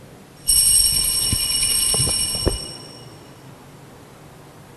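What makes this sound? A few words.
altar bell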